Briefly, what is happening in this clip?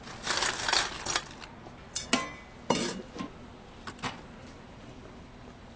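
A metal mesh strainer and a cloth stock sack handled in a large aluminium stockpot of broth.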